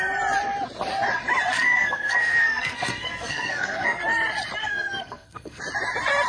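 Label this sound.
rooster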